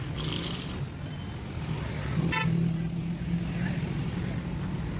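Street traffic running with a steady low hum, and a short car horn toot about two and a half seconds in.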